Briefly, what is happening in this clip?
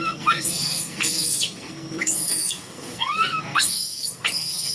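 Baby macaque crying for milk.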